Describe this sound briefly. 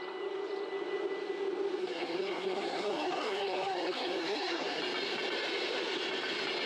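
An intercity train of DB passenger coaches passes over the level crossing at speed.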